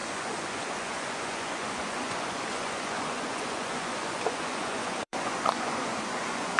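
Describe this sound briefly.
Shallow rocky stream running steadily over stones, an even rushing of water with a few brief dropouts at cuts.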